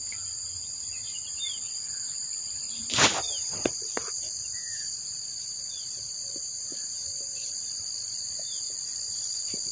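Steady high-pitched drone of crickets or similar insects, with a few short bird chirps. A single sharp knock sounds about three seconds in.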